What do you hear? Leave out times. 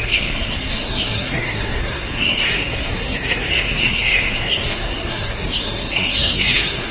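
Several songbirds singing over a steady outdoor background hiss: a continual mix of whistled notes, short trills and quick chirps, overlapping one another.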